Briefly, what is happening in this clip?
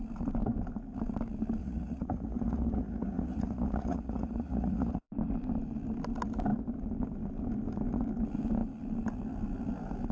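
Mountain bike riding fast down a rough forest singletrack: wind buffeting the microphone, tyres running over dirt, and the bike rattling and clattering over roots and rocks.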